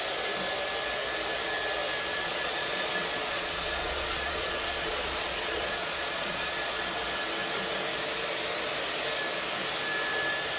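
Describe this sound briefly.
Handheld hair dryer running steadily while drying a wet saluki's coat: a constant rush of air with a thin, steady high whine.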